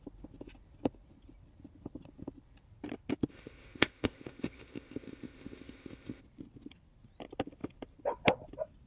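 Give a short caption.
Irregular sharp clicks and taps of a hand screwdriver and fingers working the mounting screws of an RV propane detector's faceplate.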